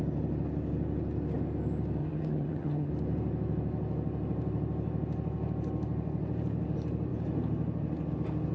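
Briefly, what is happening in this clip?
Running noise inside a KiHa 281 series diesel express train: a steady engine hum and rumble on the rails.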